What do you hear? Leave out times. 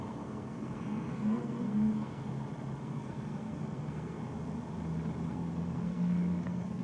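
Emergency vehicle siren wailing slowly up and down on the street below, over a din of voices and traffic.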